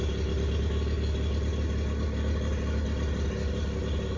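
Mercury 20 hp four-stroke carbureted outboard running steadily on choke, freshly started from cold with the pull cord.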